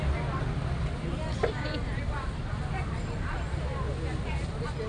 Qingshui St., Tamsui Dist., New Taipei City - Walking through the traditional market
Walking through the traditional market, Very narrow alley, traffic sound